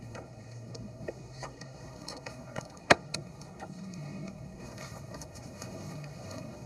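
Small clicks and taps of plastic parts as hands fit an RX-8 solenoid and its vacuum hose into place, with one sharper click about three seconds in, over a low steady hum.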